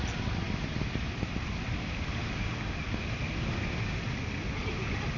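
Loud steady rushing noise with uneven buffeting in the low end, typical of wind blowing across the camera microphone.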